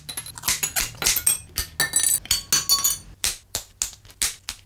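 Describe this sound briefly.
Abrasive rubbing over a red-coated sheet-metal plate, sanding the coating off the raised embossed score digits.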